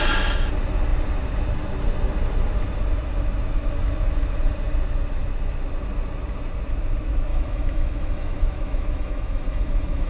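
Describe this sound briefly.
A low, steady rumbling drone of a horror-film soundtrack.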